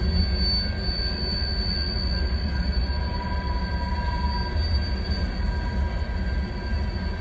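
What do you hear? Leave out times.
Empty covered hopper cars of a freight train rolling past with a steady low rumble.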